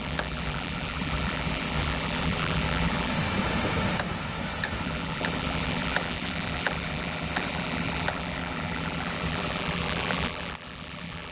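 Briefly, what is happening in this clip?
New Holland CX combine harvester running under load while harvesting corn with an 8-row Geringhoff corn header: a steady, heavy engine and threshing drone with scattered crackles and clicks.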